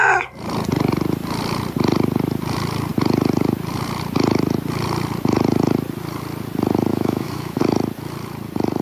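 Domestic cat purring, swelling and easing with each breath about once a second, fading out near the end.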